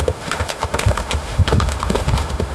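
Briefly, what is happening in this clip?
Hoofbeats of a horse being ridden over turf and dirt: a run of irregular dull thuds and sharp clicks.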